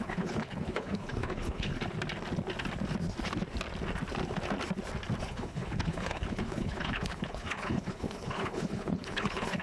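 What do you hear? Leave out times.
St. Croix sheep crowding a metal feed pan, eating and jostling right at the microphone: a constant loud crackling and rustling, with rumbling buffets.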